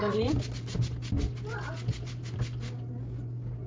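A trigger spray bottle of cleaner spritzing over a stainless steel sink in a quick run of short hisses, with a sharp knock just over a second in.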